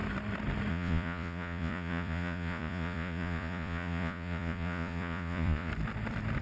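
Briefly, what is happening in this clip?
Onboard a 2.5 Liter Stock inboard hydroplane running flat out: its engine holds a steady, loud drone over the rush of wind and spray.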